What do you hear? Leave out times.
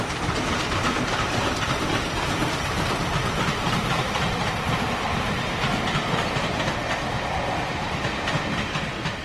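A train passes close by with its wheels clattering over the rails.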